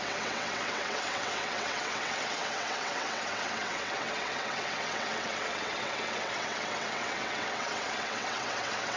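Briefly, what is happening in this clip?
A boat's engine running steadily as the boat moves along a canal: a loud, even drone that does not change.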